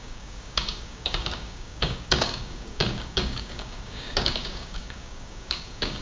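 Typing on a computer keyboard: about a dozen quick keystrokes at an irregular pace, over a faint low hum.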